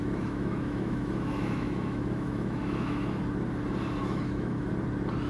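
Steady low hum with a few fixed low tones over a noise floor, unchanging throughout; room tone with no speech.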